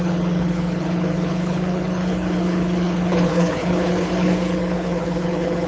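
Slipform concrete curb machine running as it extrudes a kerb. It makes a loud, steady mechanical drone with a strong, even hum, and it cuts in suddenly at the start.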